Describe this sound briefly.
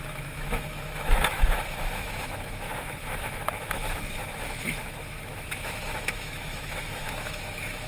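Fishing trawler's engine running steadily on deck, with three bursts of knocking and clattering as the trawl net's cod-end is handled and emptied into a wooden sorting box.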